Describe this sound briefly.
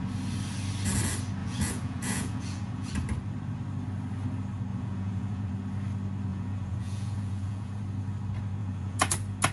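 Pneumatic upholstery staple gun firing staples through fabric into a sofa frame: single sharp snaps in scattered small groups, over a steady low machine hum.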